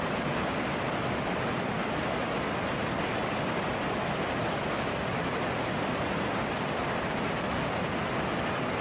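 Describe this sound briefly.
River rapids rushing over rocks: a steady, unbroken wash of water noise that does not change in level.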